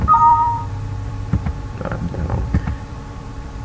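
A mouse click, then a short two-tone Windows system chime as a query-result message box pops up on the computer.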